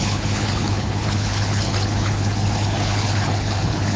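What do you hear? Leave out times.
Engines of express passenger boats running past at speed: a steady low drone with the rush of water.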